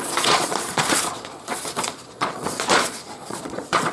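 Paper instruction leaflet being unfolded and handled, crinkling and rustling in irregular bursts of sound.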